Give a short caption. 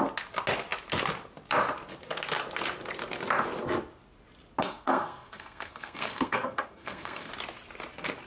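Clear plastic parts bags crinkling and rustling in irregular bursts as they are handled and opened.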